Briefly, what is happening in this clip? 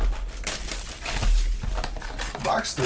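A sealed trading-card hobby box being torn open by hand.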